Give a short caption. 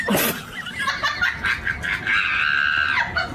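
People laughing in bursts.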